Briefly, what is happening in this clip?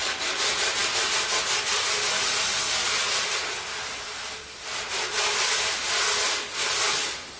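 Water spraying from a garden-hose spray nozzle onto a painted car fender, a steady hiss of spray splashing on the panel as the clay-bar lubricant is rinsed off.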